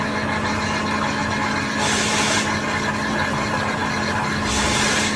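Nescafé Alegria coffee vending machine dispensing a drink into a cup: a steady motor hum, with three short hisses about two and a half seconds apart.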